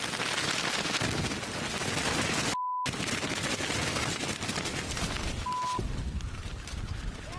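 Strong gusts buffeting the microphone in a loud, continuous wind roar. It is broken twice by a short steady beep, about two and a half seconds in with the sound cut out beneath it and again about five and a half seconds in: censor bleeps.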